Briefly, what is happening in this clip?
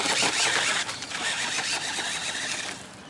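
Nikko Panther electric RC car driving: its motor whines and rises and falls with the throttle, over a hiss of the wheels on paving and dirt.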